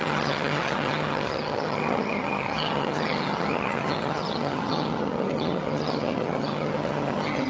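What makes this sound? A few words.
miniature train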